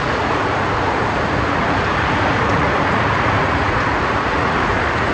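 Steady outdoor background noise, then a single sharp crack of a golf club striking the ball off the tee near the end. The background noise cuts off abruptly right after the strike.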